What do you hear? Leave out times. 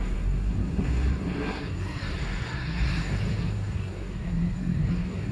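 A motor vehicle engine running with a steady low hum, amid street noise.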